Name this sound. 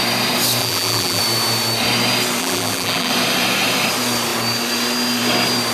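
vacuum cleaner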